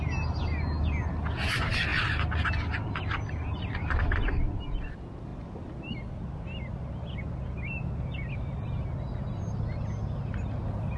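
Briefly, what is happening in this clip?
Many small birds chirping in a dawn chorus, with quick, high calls overlapping throughout, over a low steady hum.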